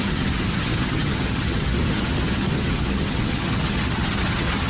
A few plants grow in the debris around the mine edge. Here reeds in an almost dry pool blow in the wind. A vehicle grinds uphill half a kilometer away.
24 August 2012, 13:57